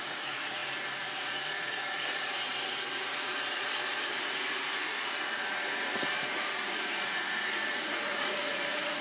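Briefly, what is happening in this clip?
iRobot Roomba 770 robot vacuum running, a steady whirring hum with a whine of several steady tones.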